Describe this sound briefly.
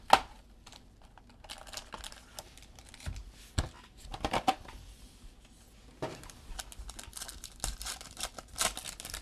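Trading card packs being torn open, the wrappers crinkling, with sharp clicks and snaps scattered throughout as packs and cards are handled.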